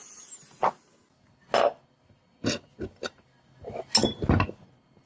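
A small rotary tool winds down, then about seven sharp metal clicks and knocks as a bench vise is opened and a metal lighter part is taken out and handled. The loudest knocks come near two seconds in and just after four.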